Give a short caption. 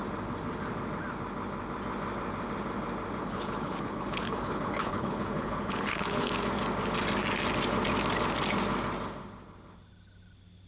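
Street sound with a truck engine running, slowly growing louder, with a few sharp clanks.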